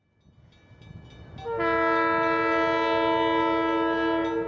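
Multi-chime air horn of Union Pacific EMD E9A locomotive no. 949, sounding one long steady chord of several notes from about two seconds in for about three seconds, over a low rumble. It fades in from silence at the start and eases off just before the end.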